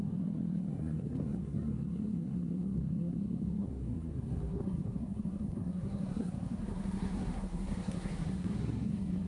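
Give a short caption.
Aprilia RS660's parallel-twin engine through a Mivv Delta Race exhaust, heard from on the bike while riding at a steady cruise.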